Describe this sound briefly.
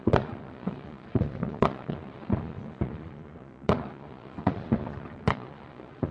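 Fireworks going off.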